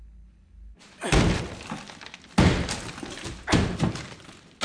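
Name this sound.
sledgehammer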